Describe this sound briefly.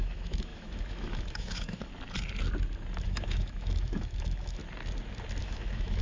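Mountain bike rolling slowly over gravel and onto a dirt trail: knobby tyres crunching, a steady deep rumble, and scattered clicks and knocks from the bike over bumps.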